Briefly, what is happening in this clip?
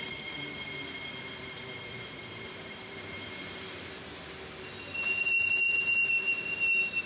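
Singapore MRT electric train pulling into the station.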